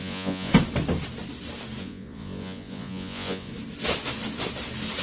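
Clear plastic wrapping and cardboard packing rustling and crinkling as an item is pulled out of a box and handled, with a soft knock under a second in and a burst of crinkling about four seconds in.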